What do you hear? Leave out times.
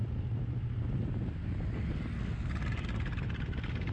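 Motorcycle engine running steadily at road speed, heard from the rider's own bike, under a constant rush of road and air noise.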